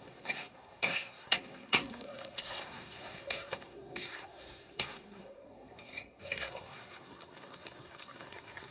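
Steel spatula clinking and scraping against a steel plate and the kadai as fried egg pakoras are slid into simmering curry gravy, which bubbles and sizzles. There are several sharp clinks in the first half, then mostly the bubbling.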